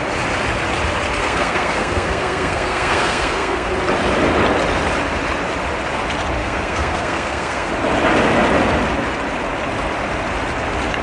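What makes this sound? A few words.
waves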